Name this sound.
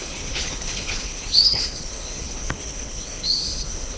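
bird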